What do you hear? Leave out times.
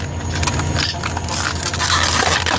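Plastic packaging being peeled open by hand.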